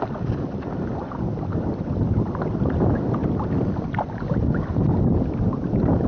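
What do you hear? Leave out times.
Water sloshing and splashing against concrete blocks at the water's edge, with wind on the microphone.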